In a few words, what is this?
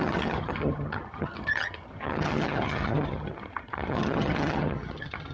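wind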